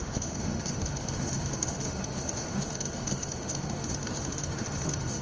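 Steady wind and road noise picked up by a bicycle-mounted camera while riding, with light rattling from the bike.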